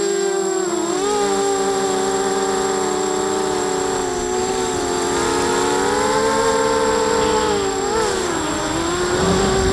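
ZMR 250 mini quadcopter's brushless motors and propellers whining in flight, close to the onboard camera, the pitch rising and falling as the throttle changes. A low noise builds near the end as it swoops low over the ground.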